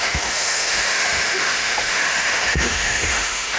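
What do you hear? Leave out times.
Water spinach sizzling in a metal wok while a metal spatula stirs and turns it over medium heat.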